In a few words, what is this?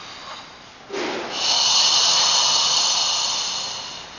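breathing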